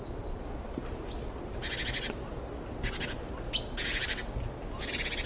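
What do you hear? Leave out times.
A chorus of several wild birds chirping and trilling in bright, high-pitched phrases that come in louder bouts.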